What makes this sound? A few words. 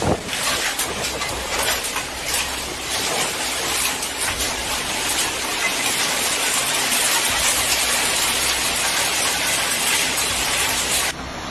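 storm wind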